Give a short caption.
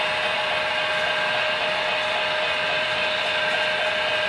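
HO scale model freight train rolling past with its diesel locomotive sound running, a steady mechanical whine throughout.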